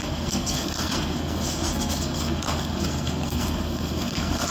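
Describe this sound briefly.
Cardboard charger box being handled and opened.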